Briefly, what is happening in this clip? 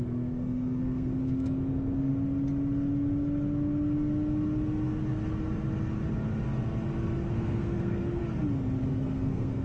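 BMW E90 325i's straight-six engine heard from inside the cabin, pulling under throttle with its pitch climbing steadily.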